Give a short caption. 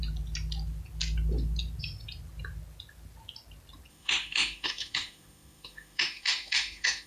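Cats crunching dry kibble.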